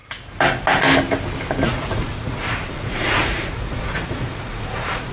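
Dead silence, then a few quick knocks and clatters about half a second in as plastic safety glasses and gloves are handled and set down on a tabletop, then faint room tone.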